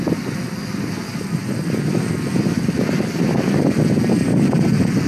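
Wind buffeting the microphone in irregular gusts, building over the last few seconds.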